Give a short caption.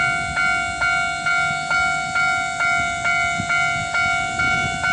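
Japanese level-crossing warning bell ringing in a steady, evenly repeating clang while an electric train approaches.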